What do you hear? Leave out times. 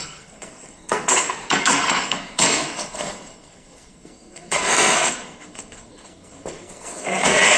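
A porcelain tile slid and scraped across a workbench into place against a homemade tile cutter, with the cutter's carriage slid along its metal rail. There are about half a dozen separate scraping slides.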